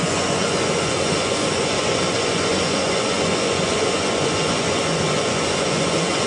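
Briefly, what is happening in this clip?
Steam boiler's burner running steadily, a constant rushing noise with a faint hum in it, as the boiler builds steam pressure.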